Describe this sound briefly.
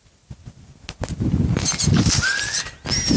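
Phone-microphone handling noise: a few scattered soft clicks and taps.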